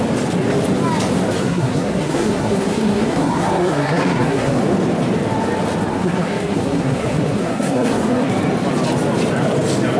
Walking around in a crowd of visitors to the cathedral. The most interesting sounds are the footsteps.
Zoom H4n